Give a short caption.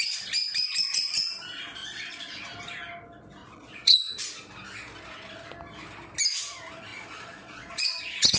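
Rosy-faced lovebirds chirping and squawking.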